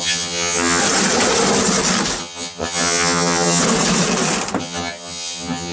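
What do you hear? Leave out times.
A heavy tracked motorized towing sled being pushed and dragged by hand across wooden floorboards: its track and frame scrape and rumble over the boards in several loud surges with short pauses between the shoves.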